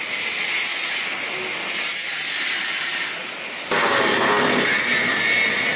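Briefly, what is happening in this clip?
Angle grinder with a cutting disc cutting through the sheet steel of a van's body and floor. It runs in a series of short stretches that change abruptly several times, its sound strongest in the high range.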